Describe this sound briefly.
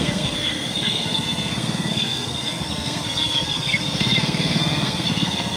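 Rural dawn ambience.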